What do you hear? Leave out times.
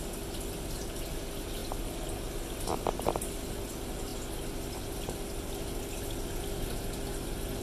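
Aquarium air stone and filter running: steady bubbling and trickling water over a low, steady pump hum.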